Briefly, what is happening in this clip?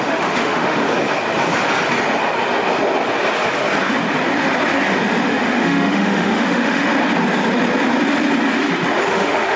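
Running noise of a Czech Railways rapid train's rear passenger coach, heard inside the coach: a steady, loud rumble and hiss of the wheels rolling on the rails as the train moves along.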